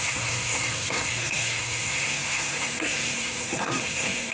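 Beetroot and boiled-potato mixture sizzling steadily in a nonstick wok while a wooden spatula stirs it, with scrapes and knocks of the spatula against the pan about a second in, around three seconds in, and loudest a little before four seconds in.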